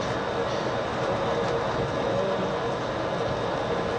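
Walt Disney World resort monorail running along its concrete beamway, heard inside the front cab: a steady running noise with a faint steady whine.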